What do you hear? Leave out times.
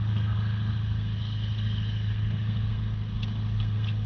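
Steady low hum of a motorcycle engine running at an even speed.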